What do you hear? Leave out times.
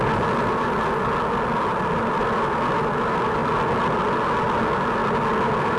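Steady rushing wind and road noise on a bicycle-mounted camera while riding along at speed, loud and unbroken.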